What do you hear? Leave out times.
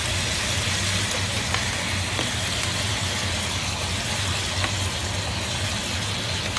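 Sliced wild boar meat and asparagus sizzling in a hot wok as they are stir-fried, with chopsticks now and then ticking against the pan. A steady low hum runs underneath.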